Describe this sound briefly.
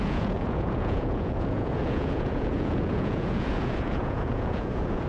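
Yamaha YXZ1000R side-by-side's three-cylinder engine under way, its pitch climbing and dropping back again and again as it accelerates and shifts, over a steady rush of wind noise.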